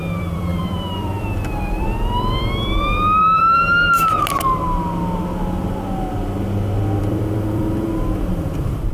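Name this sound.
siren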